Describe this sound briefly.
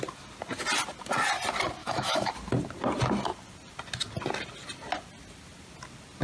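Cardboard packaging being handled: a paperboard box opened at its tab flap, an inner box and its cardboard tray taken out, giving scattered scrapes, rubs and light taps.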